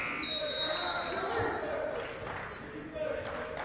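A basketball bouncing on a hardwood court in a large, mostly empty arena, with the hall echoing. A steady buzzer ends about half a second in, and a thin high steady tone holds until nearly two seconds in.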